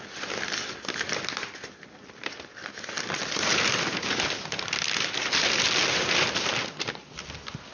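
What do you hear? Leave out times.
Newspaper being handled and its pages turned.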